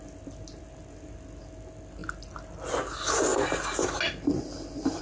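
A person chewing a mouthful of food close to the microphone, starting about three seconds in after a near-silent stretch.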